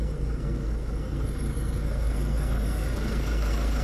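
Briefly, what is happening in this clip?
Car engine idling: a low, steady rumble.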